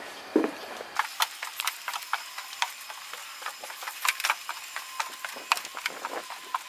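Footsteps going up wooden stairs and onto a wooden deck: an uneven run of knocks, several a second.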